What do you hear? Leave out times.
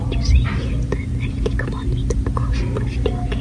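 Children whispering quietly, with scattered small clicks and rustles.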